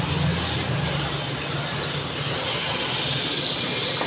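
A steady low mechanical hum, like a motor or fan running.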